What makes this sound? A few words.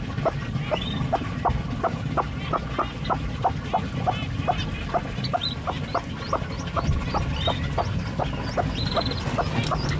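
chicken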